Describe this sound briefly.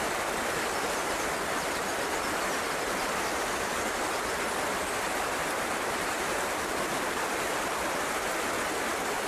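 River water rushing steadily over a shallow, rocky riffle.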